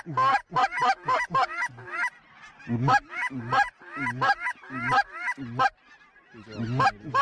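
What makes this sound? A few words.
goose honks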